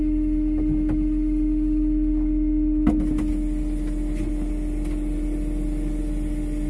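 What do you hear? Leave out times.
Steady mechanical hum of a fishing boat's machinery running, one strong even tone over a low drone.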